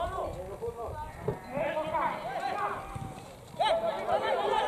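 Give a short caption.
Several people's voices talking and calling out, overlapping.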